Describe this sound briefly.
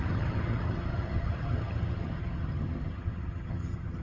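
Steady low background rumble with a faint hiss and no distinct events.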